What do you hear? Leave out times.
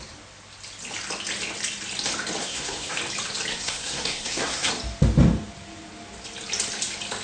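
Tap water running and splashing into a plastic washing-up bowl as potatoes are scrubbed by hand, with a couple of dull thumps.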